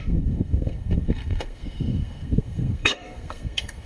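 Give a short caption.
Metal socket and bar clicking and clinking on a trailer wheel's lug nut as it is snugged up.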